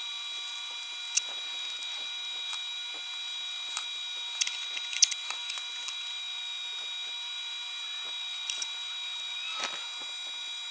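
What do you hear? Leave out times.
Fast-forwarded sound of a laptop being reassembled by hand: scattered small clicks and taps of screws, tools and plastic panels over a steady high-pitched whine.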